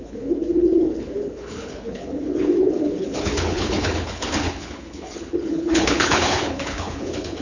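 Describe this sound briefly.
Iraqi pigeons cooing, a low coo repeated over and over, from a male displaying to a female.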